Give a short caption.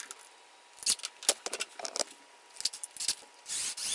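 Hand-tool handling at a wooden workbench: many short clicks and scrapes as drill bits, tools and a steel saw plate are picked up and set down.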